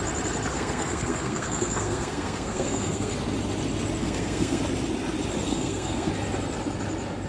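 Outdoor field ambience: a steady noise with a low hum, and an insect chirping in short, high, pulsed trills about once or twice a second. It begins to fade out near the end.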